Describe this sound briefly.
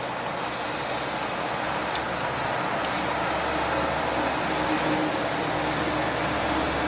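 Coloured pencil hatching on paper: a fast, scratchy run of short strokes, steady throughout.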